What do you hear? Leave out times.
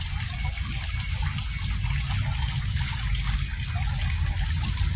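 Tiered stone fountain running steadily, its water falling and splashing into the stone basin below.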